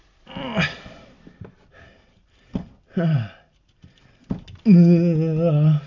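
A man's wordless vocalizing: short falling 'ooh'-like sounds, then a steady hum held for about a second near the end.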